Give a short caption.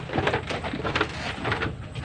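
Footsteps on a walkway of bamboo slats, with irregular creaks and clacks as the bamboo flexes underfoot.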